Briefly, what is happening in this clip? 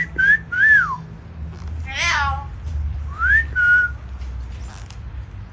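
Hill myna whistling.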